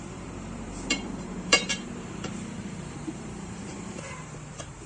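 Sharp metallic clinks and knocks from a tyre lever against an alloy motorcycle rim as the bead of a tubeless tyre is worked over it: three close together in the first two seconds, the loudest just under two seconds in, then a few lighter taps. A steady low hum runs underneath.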